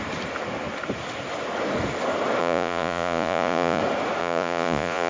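Ocean surf breaking and washing up the beach, with wind buffeting the microphone; the rush grows a little louder about one and a half seconds in.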